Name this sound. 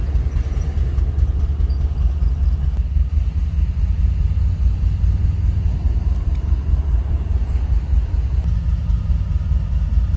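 diesel locomotive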